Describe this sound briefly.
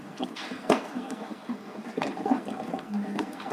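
Wooden masher churning thick cooked green-tomato mash in a pot: wet squelching and slapping in a quick, uneven run of strokes.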